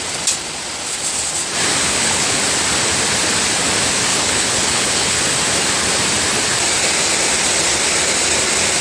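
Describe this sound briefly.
Steady background hiss with a thin, high steady tone and scattered sharp knocks.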